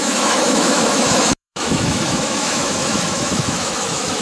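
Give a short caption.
Small surf breaking and washing up a sandy beach, a steady rushing noise that swells and eases.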